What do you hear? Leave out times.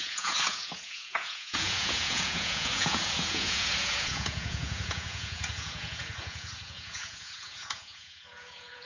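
Chunks of raw green papaya frying in oil in an aluminium karahi, with a steady sizzle.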